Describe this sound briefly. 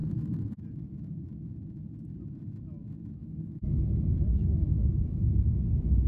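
Airliner cabin noise during descent: a steady low rumble of engines and airflow, with faint voices heard over it at times.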